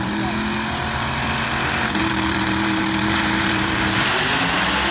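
A car engine running at a steady pitch, then rising in pitch and getting louder from about two-thirds of the way in as it accelerates.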